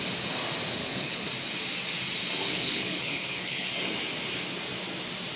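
Steady, loud industrial hiss and roar of factory machinery, most of it a high-pitched hiss. It eases slightly near the end.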